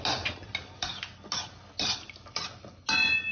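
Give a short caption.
A metal spoon stirring clam meat in a stainless steel pot, clinking against the pot several times.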